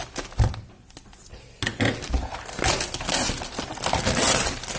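Cellophane shrink-wrap being torn off a sealed trading-card box and crumpled in the hand: irregular crinkling and crackling, with a short lull about half a second in.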